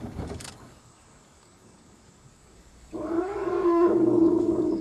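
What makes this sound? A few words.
elephant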